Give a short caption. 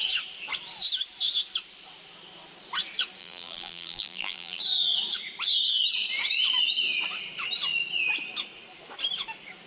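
Birds chirping and twittering, many short high calls overlapping with no pause.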